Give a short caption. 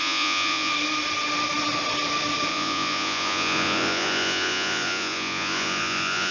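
Brushless motors and propellers of a 135 mm FPV quadcopter whining with throttle.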